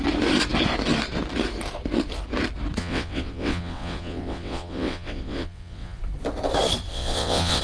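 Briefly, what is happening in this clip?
Thick freezer frost crunching as a spoon scrapes and digs into it and chunks are broken off by hand, in irregular bursts with quieter gaps.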